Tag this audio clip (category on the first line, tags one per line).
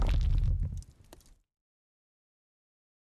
Sound effects > Natural elements and explosions
blast
boulder
Concrete
crater
explosive
impact
impactful
rocks